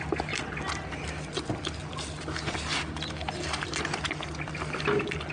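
Goats biting and chewing a piece of fruit held out in a hand: irregular wet crunches and clicks, over a steady low hum.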